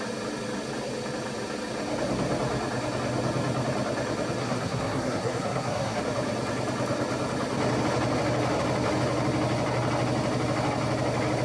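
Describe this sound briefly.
Vertical milling machine running with a carbide end mill side-milling the edge of a metal base plate.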